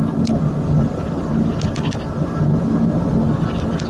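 Steady low rumble of a moving vehicle heard from inside the cabin, with a few faint clicks about half a second in and again around two seconds in.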